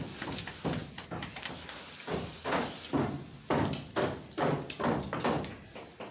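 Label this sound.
knocking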